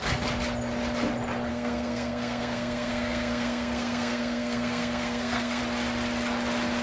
The garage door being open and close.
close, Garage, door, open